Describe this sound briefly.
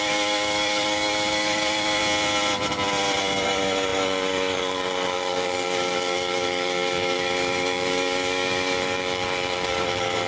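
Small engine of a motorized bicycle running steadily under way, its pitch sagging and picking up a few times with the throttle, over wind and road noise.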